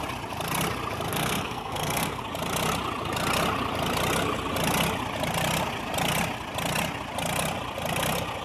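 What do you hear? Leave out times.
Freshly overhauled Caterpillar 3306 six-cylinder diesel engine running on a stand just after its first start, with its valve cover off.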